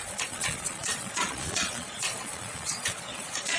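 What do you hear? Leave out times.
Knitting needles clicking and tapping together as stitches are worked by hand.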